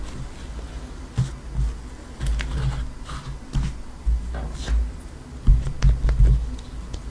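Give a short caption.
Small clicks, taps and scratches of hands handling a 1:7-scale miniature AKM model and setting it down on a tabletop.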